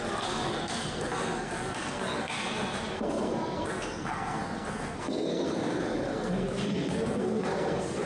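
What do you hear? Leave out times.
Table tennis play in a hall: sharp clicks of celluloid-type balls off bats and the table, with short high pings scattered through. Indistinct chatter runs underneath.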